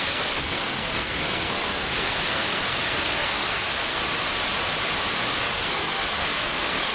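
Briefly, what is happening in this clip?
Receiver static from an HDSDR software-defined radio's audio output: plain hiss with no station audio coming through.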